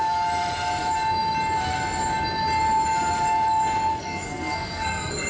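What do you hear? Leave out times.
Covered hopper cars' steel wheels squealing on the rail as a freight rolls by: a loud, ear-piercing steady screech, with fainter higher squeals shifting above it over the rumble of the cars.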